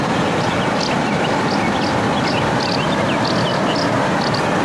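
Distant class 754 diesel locomotive with a passenger train approaching, a steady low rumble, with birds chirping over it.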